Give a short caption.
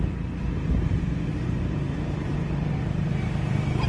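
Vehicle engine running at low speed, with road and wind rumble.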